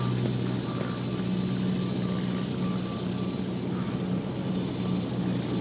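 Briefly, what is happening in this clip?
Steady outdoor ambience: a continuous high-pitched insect drone, as of crickets, over a low steady hum.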